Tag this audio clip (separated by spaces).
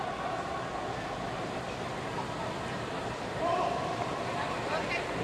Central Trains ambience Train Public City York Main